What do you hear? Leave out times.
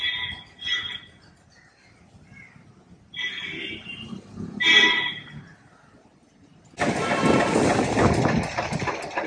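A few short bird calls.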